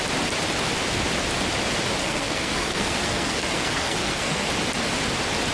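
A faint, steady hiss with no clear events, broken only by a couple of tiny high ticks, one near the start and one near the end.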